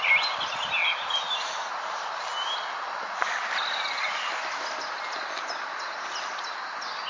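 Small birds chirping with short, quick calls over a steady outdoor background hiss.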